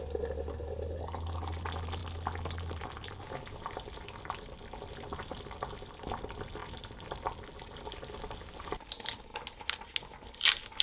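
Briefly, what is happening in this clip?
Soup simmering and bubbling in a small cast-iron pot on a gas hob.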